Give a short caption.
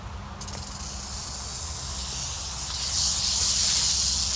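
Western diamondback rattlesnake rattling.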